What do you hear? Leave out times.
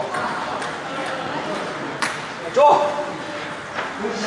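Table tennis ball clicking off paddles and the table in rallies: sharp, irregularly spaced ticks over a steady background of many people talking.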